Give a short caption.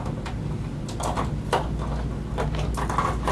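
Kittens' paws and claws on a carpeted cat tree making irregular soft taps, clicks and scuffs as they tussle, over a steady low hum.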